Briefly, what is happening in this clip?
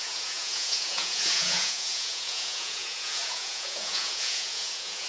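Handheld shower head spraying water onto a crocodilian's scaly back and the tiled floor.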